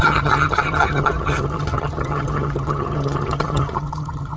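Stovetop coffee percolator perking, quick irregular bubbling blips that fade after about a second, then hot coffee poured from it into a mug, over a steady low rumble.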